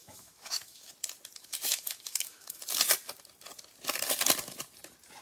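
Wrapper of a Prizm baseball card pack crinkling in irregular bursts as gloved hands handle it and tear it open, the loudest stretch about four seconds in.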